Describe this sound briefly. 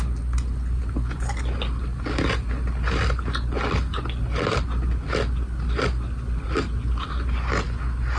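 Ice being crunched and chewed close to the microphone.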